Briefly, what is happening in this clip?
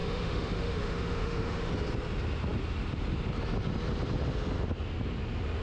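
Yamaha XSR900's inline three-cylinder engine running through its stock exhaust while riding, the note climbing and falling away as the throttle opens and closes, under heavy wind rush on the microphone.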